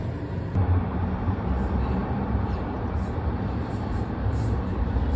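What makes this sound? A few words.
traffic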